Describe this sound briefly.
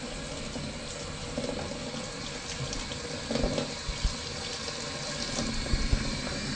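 Kitchen mixer tap running a steady stream into a stainless steel sink bowl, splashing and draining down the plughole, while the hot water is left to come through.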